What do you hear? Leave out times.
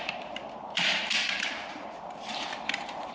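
Steel parts and hand tools being handled during the strip-down of a Bristol Hercules reduction gear.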